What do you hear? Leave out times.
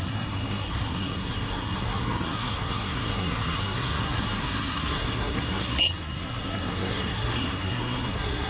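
Dense city traffic heard from a slow-moving Honda CBR250R motorcycle: a steady low rumble of engines and road noise, with vehicle horns tooting several times.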